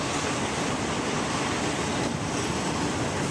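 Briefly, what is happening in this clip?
Freight train cars rolling past close by: a loud, steady rumble and rattle of steel wheels on rail.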